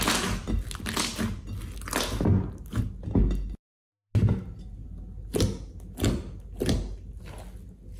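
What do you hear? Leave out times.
Thick pink slime being squeezed, stretched and pressed by hand, giving irregular clusters of wet clicks, pops and squelches as trapped air pockets burst.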